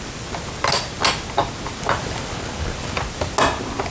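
Steel pliers jaws clicking and scraping against the stub of a broken muffler screw in a chainsaw cylinder as they try to get a grip on it, a handful of separate sharp clicks, the loudest about three and a half seconds in. The jaws are not getting a hold of the screw.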